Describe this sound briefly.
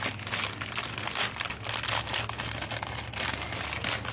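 Clear plastic packaging of a foam sponge brush crinkling and crackling as it is handled and pulled open.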